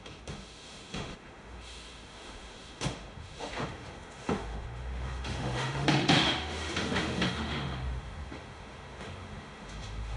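BMX bike being ridden over a street spot: a run of separate knocks and clatters from the bike, loudest and densest about six seconds in, with a low rumble underneath through the second half.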